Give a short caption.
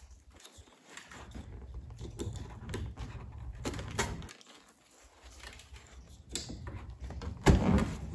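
Handling noise from a car seat back being worked on: faint rustling and rubbing, a few soft knocks.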